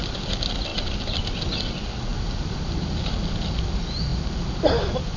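Salmon searing in an oiled pan: irregular fine crackling and sizzling over a steady low rumble, with a brief louder noise near the end.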